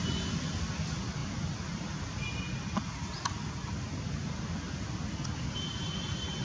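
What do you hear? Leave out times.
Steady rumble of road traffic, with a few brief, faint high-pitched chirps and a couple of light clicks.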